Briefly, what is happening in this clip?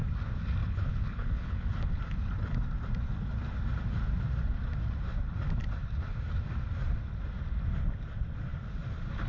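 Wind buffeting the camera microphone over water rushing and spraying under a rider being towed at speed behind a boat.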